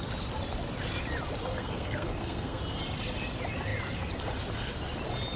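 Nature ambience: steady running water with many small birds chirping, short quick chirps scattered throughout.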